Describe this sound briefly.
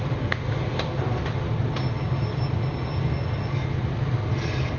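A steady low mechanical hum.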